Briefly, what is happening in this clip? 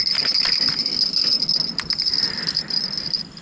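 Insects calling outdoors at night, a steady high-pitched trill that pulses slightly and carries on throughout. Over it come intermittent faint rustling and scuffing.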